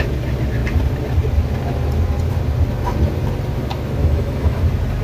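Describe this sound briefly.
Steady low rumble.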